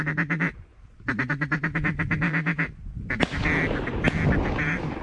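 Duck call blown in a fast feeding chatter: two quick runs of short nasal notes, about a dozen a second, then a rougher stretch with more calling, rustling and a couple of sharp knocks.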